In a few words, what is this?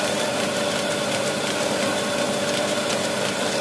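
lathe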